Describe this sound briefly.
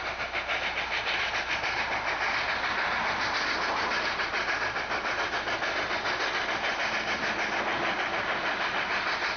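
Southern Pacific 786, a 2-8-2 Mikado steam locomotive, approaching with its exhaust chuffing, growing steadily louder.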